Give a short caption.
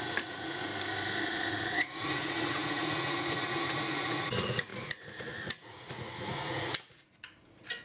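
KitchenAid Classic stand mixer's motor running steadily with a whine, its dough hook kneading a stiff whole-wheat bread dough.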